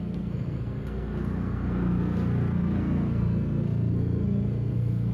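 Low engine hum that swells through the middle and eases off near the end.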